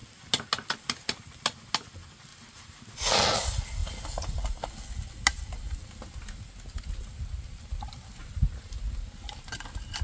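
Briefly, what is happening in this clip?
Cooking at an open wood fire: clusters of sharp clicks and taps.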